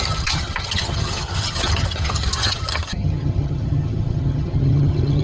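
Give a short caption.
Crash aftermath inside a dashcam car: loud scraping and rushing noise as the car ploughs into roadside bushes, with branches snapping and knocking against the body and cracked windshield.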